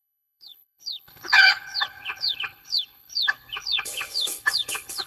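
Hen clucking in a quick run of short calls, each dropping in pitch, about three a second. From about four seconds in, light high ticking joins it as a backing track starts.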